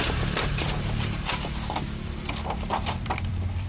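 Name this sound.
clicks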